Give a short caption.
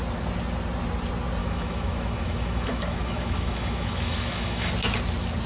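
Food sizzling on the grate of a Kamado Joe ceramic charcoal grill, over a steady low rumble.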